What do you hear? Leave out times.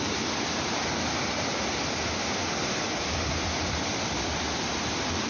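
A tall waterfall cascading down a rock face into a pool: a loud, steady rush of falling water.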